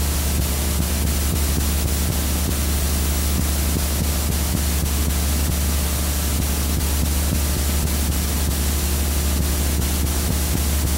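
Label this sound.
hum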